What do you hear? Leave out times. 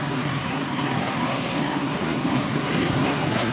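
Steady hum of an engine running.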